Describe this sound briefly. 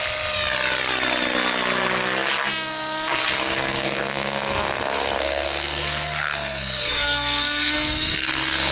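E7 radio-controlled helicopter flying slow 3D manoeuvres. The rotor and motor note sweeps up and down in pitch as it swoops and turns, over a thin, steady high whine.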